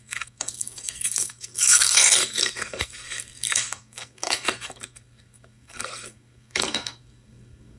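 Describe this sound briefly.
Paper packaging of an Apple Watch being torn open and handled: irregular spells of tearing, rustling and crinkling with sharp clicks as the paper trays are pulled apart.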